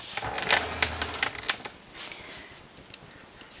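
Light metallic clicks and taps of a knitting machine's latch needles and a multi-prong stitch transfer tool as stitches are lifted and moved for a lace pattern, most of them in the first two seconds.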